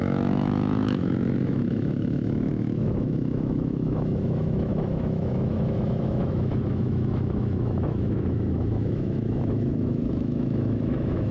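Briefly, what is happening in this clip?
Motorcycle engine running while riding, with a heavy rumble of wind noise.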